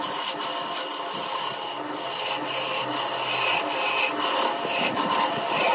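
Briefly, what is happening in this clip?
Wood lathe running with a steady motor hum while a hand-held turning tool cuts into the spinning wooden blank, a continuous scraping hiss with frequent short ticks.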